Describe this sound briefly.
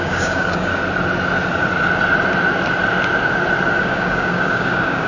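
Steady machinery drone from a large container ship passing close by with a harbour tug alongside.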